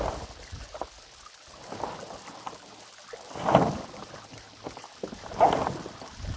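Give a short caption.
Large black plastic liner rustling and crinkling in irregular swells as the sheet is dragged and shifts.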